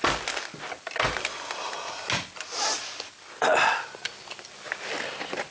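Carpet tools being handled while the carpet edge is worked in along the wall. Three sharp knocks come about a second apart, then a louder scraping rasp after about three and a half seconds, with soft rustling of carpet in between.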